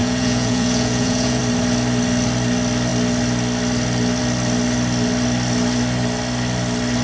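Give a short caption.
Paulimot F207 bench milling machine running.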